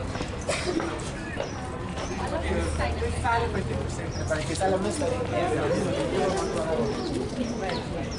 Wagner St, Windhoek, Namibia - In front of the kiosk